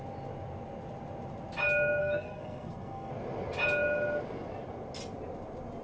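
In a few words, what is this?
tram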